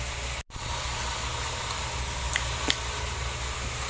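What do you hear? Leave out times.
Electric fan running steadily, an even whirring rush over a low motor hum.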